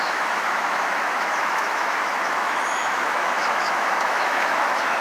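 Steady rushing outdoor background noise at an even level, with a few faint, short, high bird chirps scattered through it.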